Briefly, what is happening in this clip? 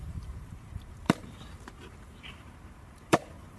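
Knife blade clicking against the shell of a giant mussel as it is pried open. There are four sharp clicks.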